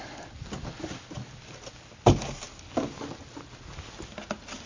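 A large empty cardboard box being lifted and moved aside, set down with a dull thump a little over two seconds in, among soft cardboard rustles, taps and shuffling steps.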